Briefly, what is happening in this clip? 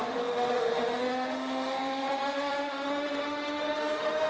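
Several Legends race cars, with Yamaha motorcycle engines, running hard around the oval. Their overlapping high-revving engine notes blend and slowly slide up and down in pitch as the cars circle.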